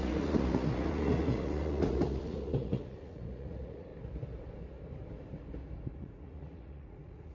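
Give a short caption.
A passenger train passing over a level crossing.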